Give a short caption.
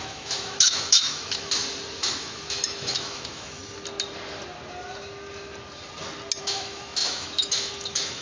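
Steel scaffolding couplers and a spanner clinking and knocking against a steel tube and against each other while the couplers' bolts are worked.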